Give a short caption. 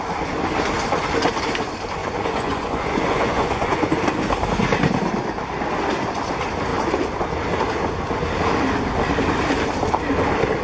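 EMD WDP4-family diesel locomotive running past at speed under its deep engine drone.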